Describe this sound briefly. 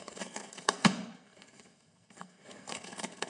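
A kitten scratching and clawing at the floor of a cardboard box.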